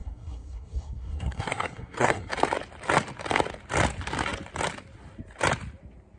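A small fabric flag on a stick swishing and flapping as it is waved through the air, about two swishes a second for some four seconds, the last one about five and a half seconds in.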